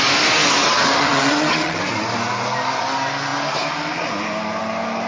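Two drag-racing pickup trucks launching side by side at full throttle, with a loud rush of engine and tyre noise that peaks about a second in. The engines then pull away down the strip and the sound settles to a steadier, lower drone.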